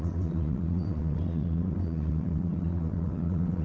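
A steady low rumble with no clear start or stop, with a few faint, short, high chirps over it.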